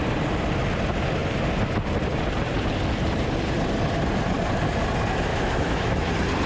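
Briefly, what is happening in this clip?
Sodi rental kart engine running at racing speed, heard onboard under loud, steady wind buffeting on the camera microphone, its note wavering up and down in pitch.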